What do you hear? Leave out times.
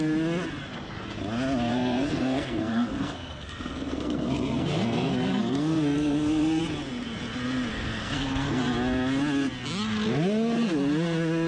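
Motocross bike engine heard from on board, revving hard: its pitch climbs and falls over and over as the rider accelerates, shifts and rolls off the throttle.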